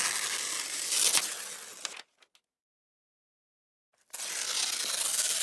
Sound effects > Objects / House appliances
Tearing up the paper 2
The sound of paper tearing. Recorded using Tascam Portacapture X8. Please write in the comments where you plan to use this sound. I think this sample deserves five stars in the rating ;-)